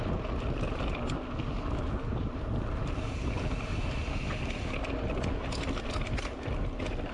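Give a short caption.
Wind buffeting the microphone of a camera on a mountain bike ridden fast down a dirt trail, with steady tyre noise and frequent clattering and rattling of the bike over bumps.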